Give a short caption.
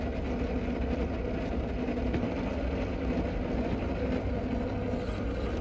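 Axial Capra 1/10 RC rock crawler with a Hobbywing Fusion SE 1800kv brushless motor crawling slowly over rocks: a faint steady motor and gear whine.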